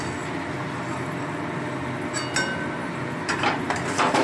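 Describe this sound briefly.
Oil sizzling steadily in a metal wok (kadai) as shreds of grated potato fry, the bubbling mostly died down, the sign that the shreds are fried crisp.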